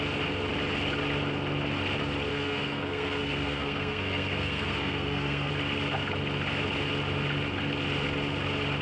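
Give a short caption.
Motorboat engine running steadily under way.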